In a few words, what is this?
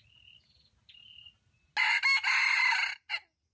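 rooster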